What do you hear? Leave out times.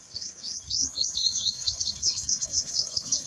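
Purple sunbird singing.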